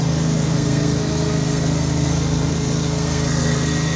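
Small engine of a trackless tourist train running steadily with a fast, even pulse, heard from a passenger car as the train rolls along.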